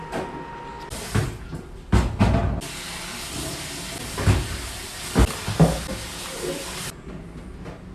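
Kitchen food-prep sounds: a few sharp knocks of utensils against dishes, then a steady hiss for about four seconds with a few thumps in it, which stops abruptly near the end.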